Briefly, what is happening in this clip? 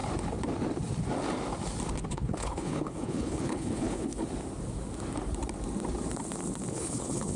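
Steady rushing noise of a snowboard run: the board sliding and scraping over packed snow, with wind rushing on the helmet-mounted camera's microphone.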